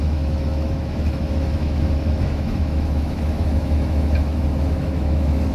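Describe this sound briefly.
Scania L94UB single-deck bus's rear-mounted five-cylinder diesel engine working hard at a steady pitch, heard from inside the passenger saloon: a deep, loud drone with a steady whine over it and road noise.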